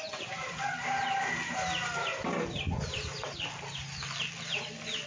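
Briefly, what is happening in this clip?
Chickens calling nearby: a steady run of short falling peeps.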